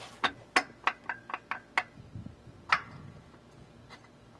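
Sharp metal clicks and knocks as a coolant pipe to the oil cooler is wiggled and worked out of a tight fit against the engine's brackets and fittings. About a dozen taps come in quick, uneven succession over the first three seconds, then it goes quieter.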